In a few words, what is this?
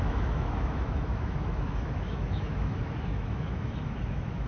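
traffic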